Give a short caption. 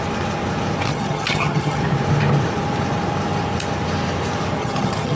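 Sleeved trading cards being handled and set down on a wooden table: a few light clicks and taps.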